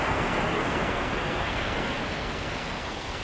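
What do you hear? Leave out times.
Ocean surf on a beach.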